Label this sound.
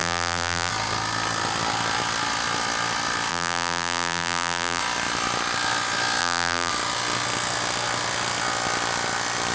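impact driver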